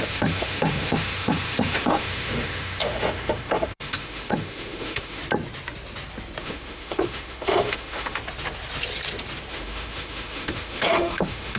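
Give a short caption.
A large knife chopping bamboo slats against a wooden log block, cutting points on the stakes.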